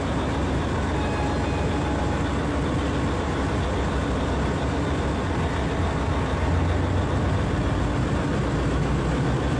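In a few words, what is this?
mining shovel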